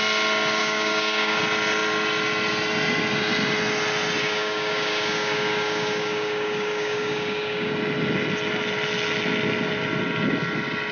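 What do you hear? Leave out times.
Small propeller engine of an ultralight tug aircraft droning at a steady pitch as it climbs out towing a hang glider.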